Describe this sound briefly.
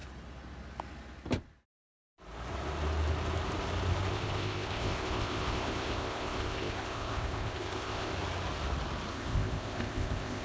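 Inside a truck cab driving through a heavy downpour.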